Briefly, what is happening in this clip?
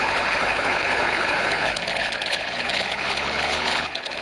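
Kawasaki ZZ-R1100's carbureted inline-four motorcycle engine running at low road speed, its pitch rising and falling with the throttle, under a steady rush of wind noise.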